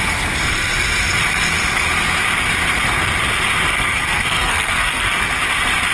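Steady wind noise on the microphone and road noise from a motorcycle riding through traffic.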